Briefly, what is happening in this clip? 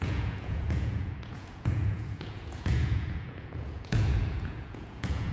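A small football being kicked and bouncing on a wooden sports-hall floor.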